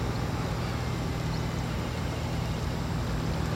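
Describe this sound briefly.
Steady low drone of an engine running, unchanging throughout, over a faint even hiss.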